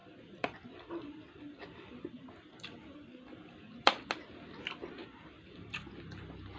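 Close-up wet mouth sounds of someone eating with her hands: chewing with scattered lip smacks and clicks. The loudest smack comes a little past halfway, with a second one right after it.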